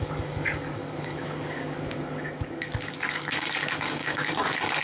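Dried red chillies and mustard seeds frying in hot mustard oil in a wok, sizzling with scattered pops of the seeds crackling. About three seconds in, the crackle turns much louder and denser as a spatula stirs them.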